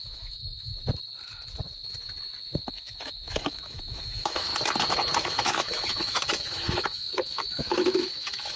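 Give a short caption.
Water running from a tap into a metal bowl while a handful of crickets is sloshed and rubbed clean by hand.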